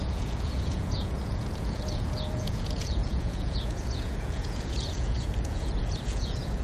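Outdoor ambience: a steady low rumble of wind on the microphone, with short high chirps repeating irregularly throughout.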